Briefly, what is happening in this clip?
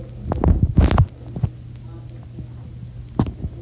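A cat playing with a toy mouse on carpet: several dull thumps.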